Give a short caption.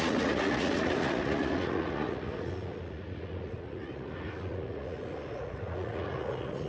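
Jet engines of a formation of aerobatic display jets flying past.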